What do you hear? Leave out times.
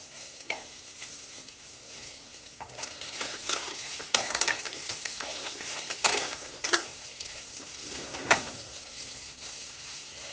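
Pasta sizzling in olive oil in a frying pan as it is stirred and tossed with a spatula, with a steady hiss and irregular scrapes and knocks of the spatula against the pan.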